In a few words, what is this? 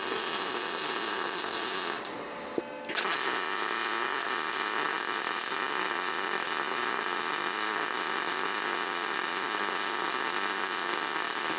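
welder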